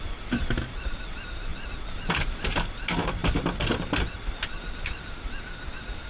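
A quick run of about ten sharp clicks and knocks, starting about two seconds in and lasting under three seconds, over a faint steady background.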